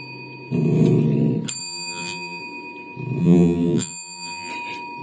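A dachshund makes two short vocal sounds, each followed by a ding of a chrome desk service bell that rings on clearly, about two seconds apart.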